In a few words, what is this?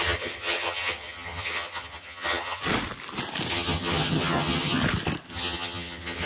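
gift wrap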